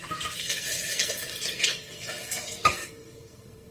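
Coconut water poured from a glass measuring jug into a blender jar, splashing onto pineapple chunks, for nearly three seconds. A single sharp knock comes as the pour ends.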